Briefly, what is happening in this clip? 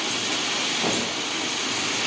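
A 5 ft spindleless veneer peeling lathe running: a steady motor and gearbox hum under the hiss of the log being peeled into a veneer sheet.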